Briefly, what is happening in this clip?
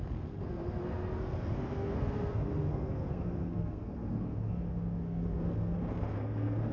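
Race car engine under hard acceleration, heard from its own bonnet. The engine note climbs repeatedly and falls back at gear changes and for corners, with wind rushing over the microphone throughout.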